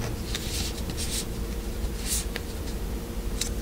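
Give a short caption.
Trading card being handled and slid into a plastic binder page pocket: a handful of short, scratchy rustles of card against plastic, over a faint steady hum.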